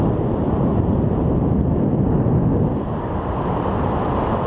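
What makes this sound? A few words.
wind noise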